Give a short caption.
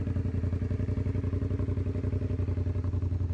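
Honda VTR250's 250cc V-twin idling steadily through a megaphone shorty slip-on exhaust while warming up after a cold start.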